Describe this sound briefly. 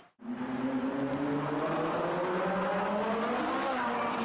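Supercar engines revved hard in a run of short clips, the pitch climbing and falling over and over, with four abrupt cuts between clips; among them a Lamborghini Aventador's V12 blipped and revved.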